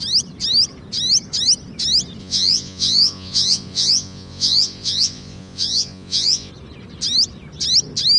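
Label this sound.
sunbird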